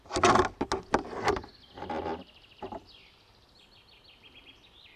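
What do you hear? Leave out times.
Small songbirds singing short, high, repeated phrases that fall in pitch.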